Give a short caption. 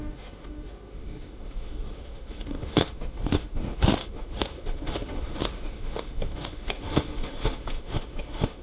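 Close-miked biting and chewing of fluffy shaved ice dusted with matcha powder: a dense, continuous run of crisp crunches, mouthful after mouthful.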